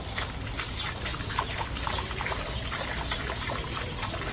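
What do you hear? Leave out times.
Small fountain flowing gently into a little pond: a steady, even trickle and splash of water.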